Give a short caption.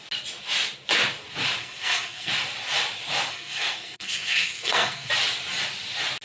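Kitchen handling sounds while cooking chapati: irregular taps, knocks and rubbing as the flatbread in a pan is turned by hand and dough balls are handled on a floured counter.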